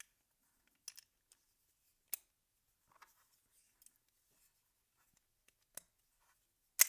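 A padlock shim scraping and clicking as it is worked in between the shackle and body of a fingerprint padlock, pushing aside the spring-loaded locking lugs so the shackle can be pulled open. Faint scattered clicks, then a louder burst of sharp metal clacks near the end.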